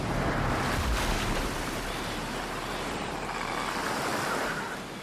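Ocean surf breaking and churning, with a louder wave surge about a second in.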